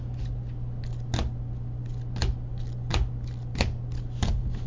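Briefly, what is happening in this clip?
Trading cards being handled and shuffled through, a string of faint, sharp clicks and taps at an irregular pace, over a steady low hum.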